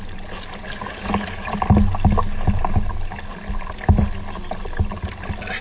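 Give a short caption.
Folding kayak out on the water: paddle splashes with irregular knocks and thumps against the hull.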